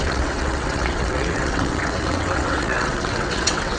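Coconut-milk sauce bubbling at a simmer in a wok of fish, a steady sputtering with a low hum underneath.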